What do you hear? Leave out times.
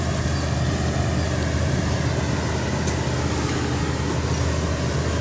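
Engine of a passing river boat, a loud, steady low drone.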